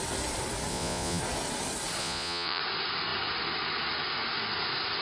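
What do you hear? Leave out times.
Steam locomotive hissing steam loudly and steadily as it stands at a platform.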